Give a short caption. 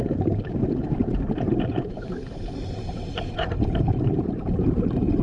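Scuba diver breathing through a regulator underwater.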